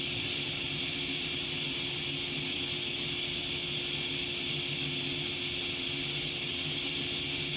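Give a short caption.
Stationary JNR 115 series electric train idling at the platform, its underfloor equipment giving a steady hum with a held mid tone and a high whine.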